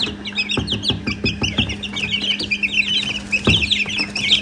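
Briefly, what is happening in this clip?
A brood of young chicks peeping continuously, many short high chirps overlapping.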